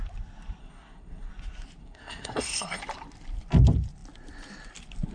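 Water sloshing and splashing at the side of a small aluminium boat as a hooked perch is reeled in close and lifted. There is one low thump a little under three and a half seconds in.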